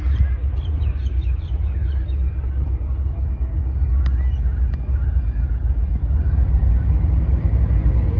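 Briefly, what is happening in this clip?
Steady low wind rumble on the microphone.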